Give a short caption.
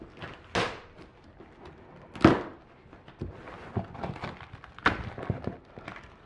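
Tight plastic stretch wrap being slit with a utility knife and pulled off a cardboard box: crinkling and a series of short sharp rips and knocks.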